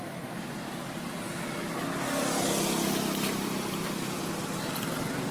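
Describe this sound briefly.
Motor vehicles passing by.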